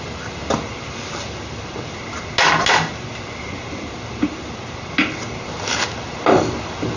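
Metal clinks and knocks of steel machine parts and hand tools being handled and set down on a milling machine's cast-iron table. There are two sharp clinks close together about two and a half seconds in, then a few lighter taps.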